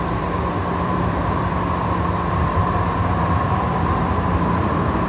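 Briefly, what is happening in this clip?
Breda light rail vehicle pulling into a street stop.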